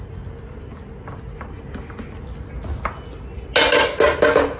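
Round aluminium baking tray set down onto a stack of other metal trays: four quick metal clanks with a short ring, all within under a second, about three and a half seconds in.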